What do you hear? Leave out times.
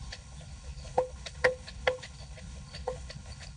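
A bell clinking now and then at one steady pitch, in single strokes and quick pairs at uneven intervals, over a low steady rumble.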